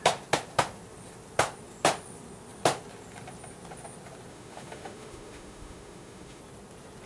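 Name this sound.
bee package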